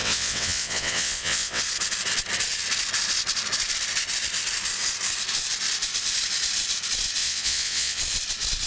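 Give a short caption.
Vapor-blasting gun hissing as its jet of water and abrasive strikes a motorcycle engine's casing.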